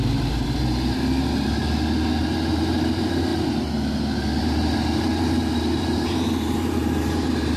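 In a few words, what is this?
backhoe loader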